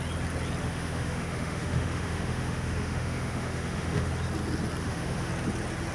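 Klotok river boat's engine running steadily with a low, even hum, along with the wash of water and wind noise as the boat cruises.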